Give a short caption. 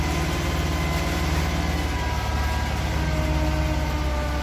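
Yağmur YET 510 patpat's engine running steadily while it is driven along a dirt track, its pitch shifting slightly up and down with engine speed.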